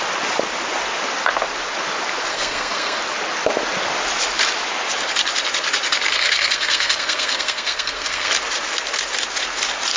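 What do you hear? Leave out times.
Steady rushing of river rapids, with scattered knocks and clicks of someone moving about on the stony bank.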